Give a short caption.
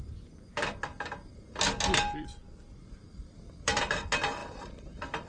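A frying pan is set down on the metal pan supports of a portable butane stove and shifted about, giving several clanks and scrapes of metal on metal.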